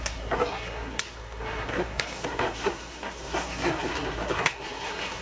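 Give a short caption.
Compact excavator's diesel engine running steadily beneath demolition noise: several sharp knocks and loose clattering of timber and broken building debris.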